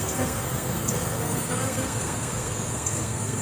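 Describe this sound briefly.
Outdoor summer ambience: insects trilling steadily in a high pitch, with scattered short bird chirps and a faint low hum underneath.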